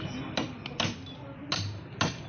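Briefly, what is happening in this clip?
Green bamboo being chopped to length with a blade.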